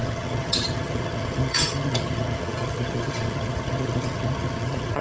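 A few sharp clinks of a metal spoon and glass sauce bottle against a ceramic mixing bowl as oyster sauce is spooned in, the loudest a quick cluster near the end, over a steady low hum.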